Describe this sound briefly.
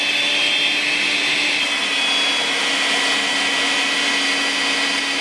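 Makita CL107FD cordless stick vacuum starting up with a rising whine, running steadily on its powerful setting while it sucks up a clump of long hair.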